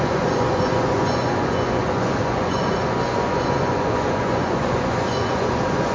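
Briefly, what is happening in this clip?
Steady machinery din of a turbine factory hall.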